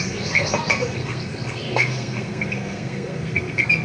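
Felt-tip marker squeaking and tapping on a whiteboard as words are written: short high squeaks and sliding chirps with a few sharp ticks, over a faint steady room hum.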